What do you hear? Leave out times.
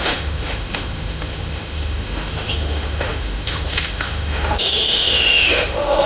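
Close-miked chewing and mouth sounds of chicken biryani eaten by hand, with scattered short clicks.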